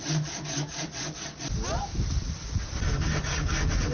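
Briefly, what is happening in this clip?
The wood of a boat hull being worked by hand in quick, even back-and-forth strokes, like a hand saw or plane.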